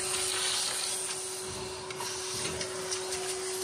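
Vacuum cleaner running steadily: a motor hum with one held tone under a rushing hiss, with faint ticks and scrapes as it sucks carbon buildup out of a Cummins diesel's open intake.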